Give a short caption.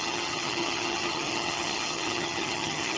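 Boeing 747-400's four turbofan engines running at low taxi power as the jumbo taxis in close by. The result is a steady jet rush with a constant low hum and a high whine.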